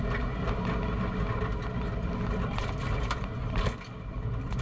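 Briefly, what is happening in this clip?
Rally car engine heard from inside the cabin, driven hard and revving up and down with the gear changes.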